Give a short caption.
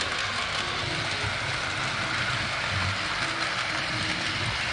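Bachmann On30 model steam locomotive and its train running on the track: a steady whir of the small electric motor and gears, with the wheels rolling over the rails.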